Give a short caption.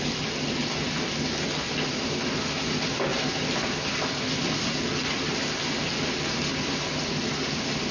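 Food sizzling faintly on a tabletop Korean barbecue grill, a steady hiss with fine crackling.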